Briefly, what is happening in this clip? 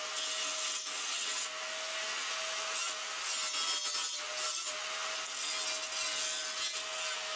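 Angle grinder dressing the jagged, slag-covered edges of plasma-cut 1/8-inch steel plate.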